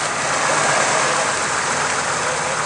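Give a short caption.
Jeep Wrangler engine running under load as it crawls up a steep slope.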